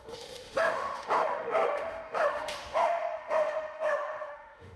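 Dog barking repeatedly, about two barks a second, each bark short and sharp.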